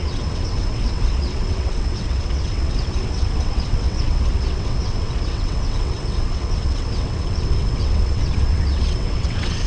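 Wind rumbling on an action camera's microphone, with a steady high-pitched whine and scattered faint ticks. Near the end comes a brief rustle of handling as the spinning reel is picked up.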